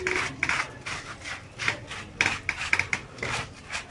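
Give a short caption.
Hands scrubbing a lathered dog's wet fur: quick, repeated rubbing strokes that go on without a break.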